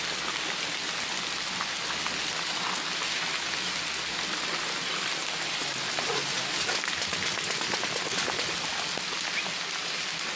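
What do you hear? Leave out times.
Steady rain pattering, an even hiss full of small drips.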